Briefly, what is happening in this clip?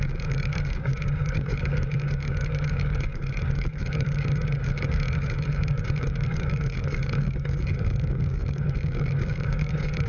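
Steady engine drone of the camera vehicle driving at speed, mixed with wind rush on the microphone.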